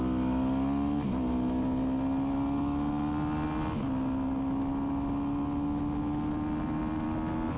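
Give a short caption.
Motorcycle engine accelerating up through the gears.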